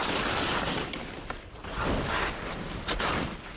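Skis turning through snow: about three rushing swooshes of snow scraping under the skis, with wind rushing on the microphone and a couple of sharp clicks.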